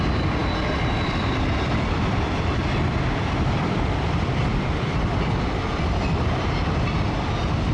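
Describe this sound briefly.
Freight train of container wagons behind an EF510 electric locomotive rolling past on the rails: a loud, steady rumble of wheels on track with thin, high wheel squeals now and then.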